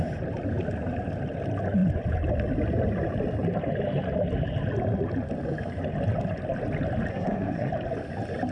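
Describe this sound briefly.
Muffled underwater rumble and gurgling of scuba divers' exhaled regulator bubbles, heard through the camera underwater.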